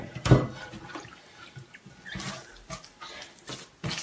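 Hands kneading wet semolina bread dough in a glazed earthenware bowl: wet squelching and slapping as the dough is worked in with water. The two loudest slaps come just under half a second in, followed by scattered softer pressing and squelching sounds.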